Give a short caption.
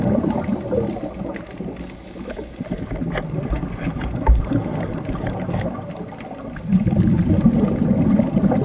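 Scuba regulator breathing heard underwater.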